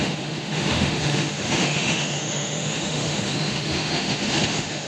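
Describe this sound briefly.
Induction hardening rig running steadily while a large steel gear heats to red-hot in the copper coil, with a faint rising whine in the later part.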